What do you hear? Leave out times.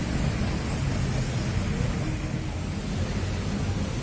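Steady low rumble of a departing intercity coach's diesel engine mixed with terminal traffic noise.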